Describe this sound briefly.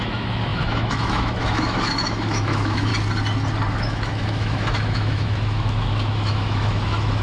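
Four-wheel-drive farm tractor's diesel engine running steadily while it pulls a strip-till bar.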